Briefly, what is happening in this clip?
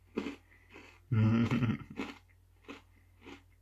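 A person biting into and chewing a crunchy golden Oreo sandwich cookie with cream filling.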